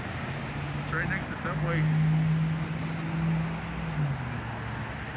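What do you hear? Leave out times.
Road traffic.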